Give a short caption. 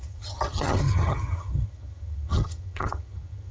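Hands handling a cardboard box and a paper strip as the strip is pressed onto the box's edge: a few soft, scattered rustles and taps.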